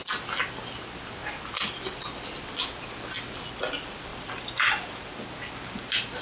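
Close-miked mouth sounds of chewing with the lips closed: scattered soft wet smacks and clicks, the loudest about one and a half and four and a half seconds in, and a short breath blown out through pursed lips near the end.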